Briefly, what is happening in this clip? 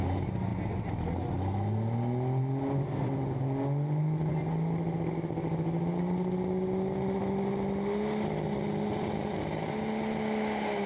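Light Super Stock pulling tractor's turbocharged diesel engine under full load during a pull, heard from the driver's seat.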